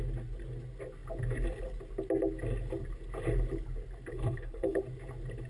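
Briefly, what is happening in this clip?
Small waves slapping and lapping irregularly against the hull of a small boat rocking in choppy water.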